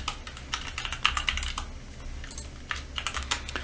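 Typing on a computer keyboard: an irregular run of quick key clicks.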